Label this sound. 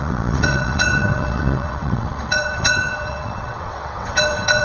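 crossing bell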